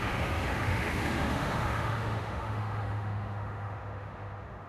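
VR double-deck passenger train passing at speed: steady rolling noise of wheels on rail and rushing air, which fades away from about two seconds in as the train draws off.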